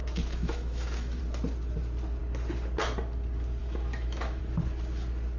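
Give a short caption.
Hands unwrapping a sealed trading-card hobby box: plastic shrink wrap crinkling and the cardboard box being handled, with a few sharp taps and knocks.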